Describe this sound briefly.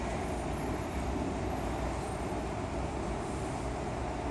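Steady rumbling background noise, heaviest in the low end with an even hiss above it and no distinct events.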